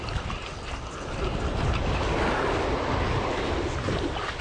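Surf washing up the beach with wind buffeting the microphone; the wash swells in the middle and eases off toward the end.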